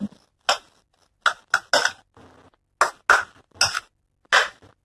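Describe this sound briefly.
A spoon stirring fried sweet corn kernels in a paper bowl.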